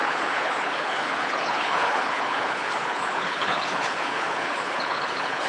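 Steady outdoor background noise without a clear engine note, with a few faint high bird chirps, a quick run of them about four and a half seconds in.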